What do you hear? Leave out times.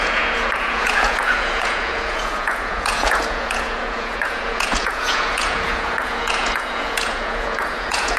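Table tennis rally: a long run of sharp ball clicks off the bats and the table at an irregular pace.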